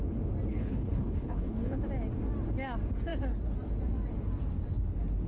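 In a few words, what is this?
airliner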